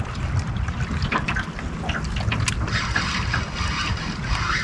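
Small waves lapping and trickling against the hull of an aluminium fishing boat, a low constant patter of little splashes and ticks.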